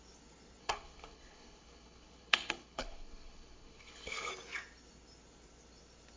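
Glass bowl clinking as it is set down on a metal-topped kitchen scale: a few sharp clinks, the loudest about two and a half seconds in, with a dull knock just after, then a short scrape about a second later.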